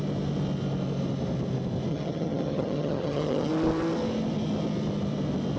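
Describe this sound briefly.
Motorcycle engine running under way, its pitch stepping and gliding up and down with throttle and gear changes, over a steady rush of wind on the microphone.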